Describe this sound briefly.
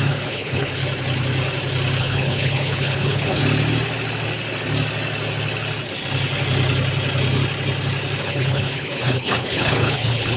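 John Deere tractor's diesel engine running as the tractor drives through mud.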